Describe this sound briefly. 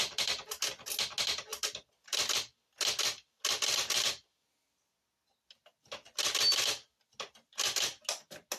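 Electric typewriter being typed on.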